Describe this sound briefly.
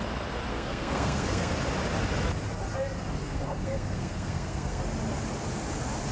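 Porsche Carrera GT's V10 engine running in slow traffic and being revved.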